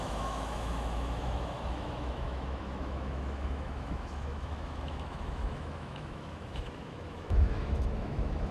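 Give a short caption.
Road traffic noise: passing vehicles with a steady low engine rumble.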